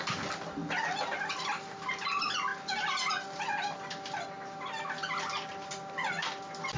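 Cat meowing repeatedly, short calls over a steady hum of tones.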